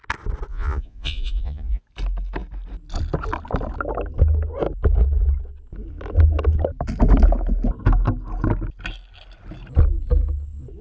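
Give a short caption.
Muffled water sloshing and splashing heard through an underwater camera housing.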